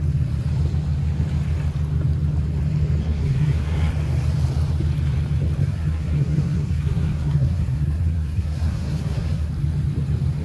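A boat's engine running steadily, a low, even drone with no change in pitch.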